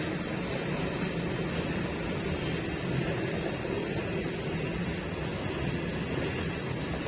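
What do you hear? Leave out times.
Wagons of a long intermodal freight train, pocket wagons carrying semi-trailers and containers, rolling past with a loud, steady noise of steel wheels on the rails.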